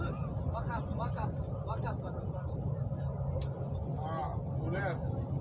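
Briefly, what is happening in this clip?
Steady engine and road rumble heard from inside the cab of a moving vehicle.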